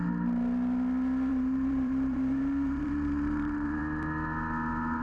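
A vehicle's motor running steadily with a strong whining hum that slowly rises in pitch, over a low rumble of wind and road noise.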